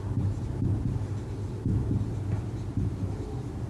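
Felt-tip marker writing on a whiteboard: faint scratching strokes with several light taps of the pen tip against the board.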